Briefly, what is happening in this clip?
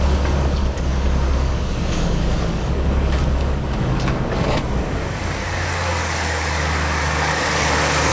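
Yellow Volvo city bus running.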